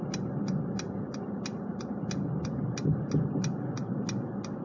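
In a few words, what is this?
turn signal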